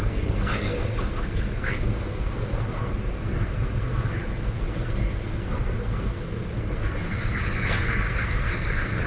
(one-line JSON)
{"title": "Huangpu District, Shanghai - Line 10 (Shanghai Metro)", "date": "2013-12-02 13:04:00", "description": "from East Nanjin Road Station to Laoximen Station, Binaural recordings, Zoom H6+ Soundman OKM II", "latitude": "31.23", "longitude": "121.48", "altitude": "11", "timezone": "Asia/Shanghai"}